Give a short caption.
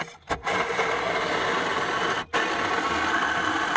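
Angle grinder cutting rusted steel.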